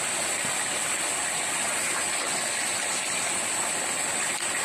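Steady outdoor background of even, rushing water-like noise with a constant high-pitched hiss over it, and one faint click near the end.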